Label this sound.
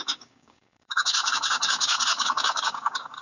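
pen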